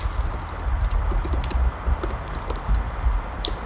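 Typing on a computer keyboard: a run of quiet, irregularly spaced keystrokes as a short command is typed.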